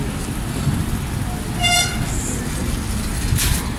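Outdoor street background noise: a steady low rumble, with one brief high-pitched toot about halfway through and a short hiss near the end.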